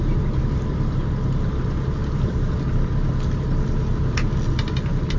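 Boat's outboard motor running steadily at low trolling speed, a constant low hum. A few sharp clicks come about four to five seconds in.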